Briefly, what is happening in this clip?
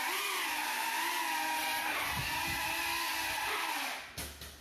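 Small FPV quadcopter's electric motors whining on broken propellers, the pitch rising and falling with the throttle.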